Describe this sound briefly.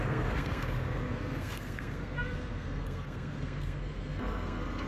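Road traffic on a city street: passing cars over a steady low rumble.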